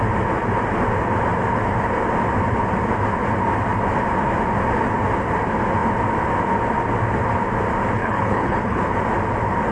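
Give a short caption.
Onboard running sound of a Sapporo Municipal Subway 9000 series rubber-tyred train with a Hitachi IGBT VVVF inverter, heard inside the car in the tunnel.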